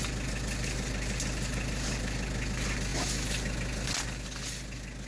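The Nissan LD20 2.0-liter naturally aspirated diesel of a 1992 Nissan Vanette truck idling steadily, with one sharp click about four seconds in.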